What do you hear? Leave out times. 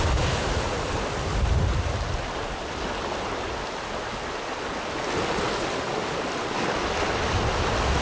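Sea waves washing and breaking against a rocky shoreline in a steady surging wash.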